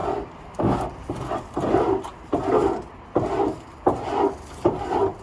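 Repeated scraping or rubbing strokes on wood, about one and a half a second. Each starts with a sharp click and trails off into a brief rasp.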